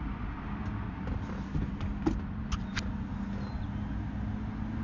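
Steady low rumble with a faint constant hum inside a parked car, and three light sharp clicks between two and three seconds in.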